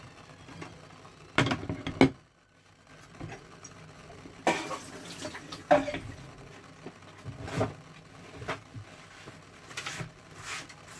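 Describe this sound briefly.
Kitchen clatter at a sink.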